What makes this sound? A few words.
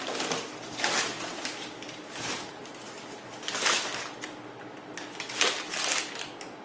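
handling noise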